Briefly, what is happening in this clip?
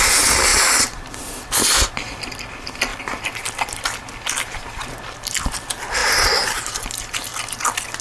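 Close-miked eating of instant cup noodles.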